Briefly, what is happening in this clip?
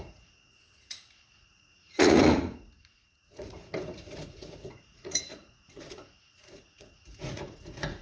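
Loose copper pieces from a stripped armature clinking and clattering as they are sorted out of debris on a workbench and dropped, with several louder clanks.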